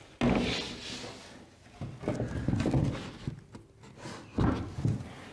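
Crosscut sled base board set down onto a cast-iron table saw top with a thud, then shifted and slid on its runners in the table's slots, rubbing and scraping. There is a sharp knock a little past halfway and a smaller one just after.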